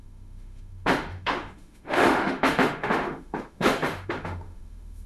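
Irregular knocks and short scrapes of metal being handled on a steel workbench as a hydraulic ram is wedged in place. They come in a cluster from about half a second in until past the middle, over a faint steady hum.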